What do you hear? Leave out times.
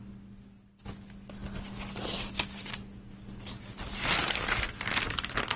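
Paper notes being handled close to the microphone, rustling and crinkling.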